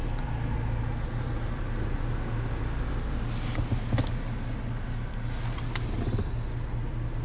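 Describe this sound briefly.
A car running: a steady low rumble.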